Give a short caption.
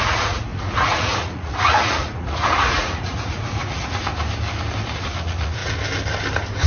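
Shampoo-lathered wet dog fur being scrubbed with a rubber bath glove.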